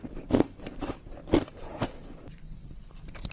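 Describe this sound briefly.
Shaved ice being bitten and chewed close to the microphone.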